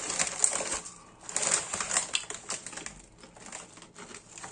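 Crunchy crackling from potato crisps being eaten and handled: two runs of quick sharp crackles in the first three seconds, then only scattered faint ticks.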